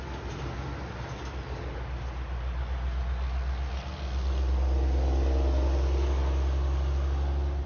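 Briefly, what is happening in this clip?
Diesel semi trucks passing on a highway.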